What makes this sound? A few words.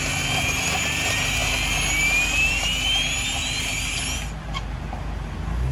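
soda dispenser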